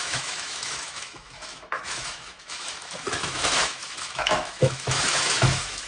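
A clear plastic bag crinkling and rustling in uneven stretches as it is worked off a hard carrying case, with a couple of light knocks of the case near the end.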